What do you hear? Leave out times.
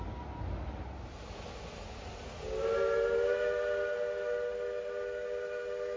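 A narrow-gauge steam train rumbles along with scattered clicks and clanks from its wheels and cars.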